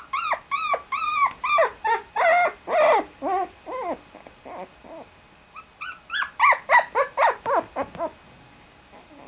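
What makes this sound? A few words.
puppy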